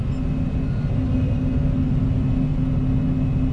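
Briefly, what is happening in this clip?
John Deere combine harvester running steadily while cutting and threshing wheat.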